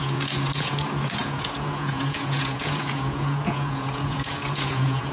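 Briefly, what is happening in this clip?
Scattered light clicks and taps, a few of them sharp, over a faint steady hum.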